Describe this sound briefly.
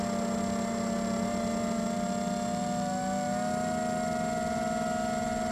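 Tarot 250 racing quadcopter's motors and propellers whining steadily, heard close up from the camera on board.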